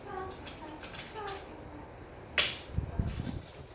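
A single sharp click of hard plastic toy parts being fitted together, followed by a short spell of low knocks from handling the pieces. Faint talking is heard underneath early on.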